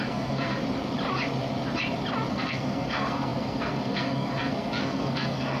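Francolin giving short, high-pitched chirping calls, about three a second, some sliding down in pitch, over a steady low hum.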